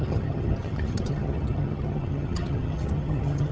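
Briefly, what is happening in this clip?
A metal spoon clicking and scraping in a paper cup as a child eats.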